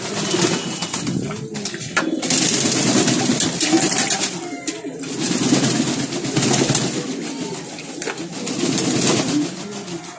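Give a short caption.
Racing pigeons cooing over and over while they bathe in a shallow basin, with several bouts of splashing water and wet wings flapping in the water.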